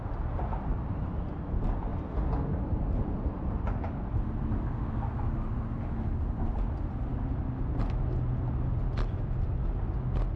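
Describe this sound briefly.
Riding a bicycle along a trail bridge: steady low rumble of wind on the microphone and tyres rolling.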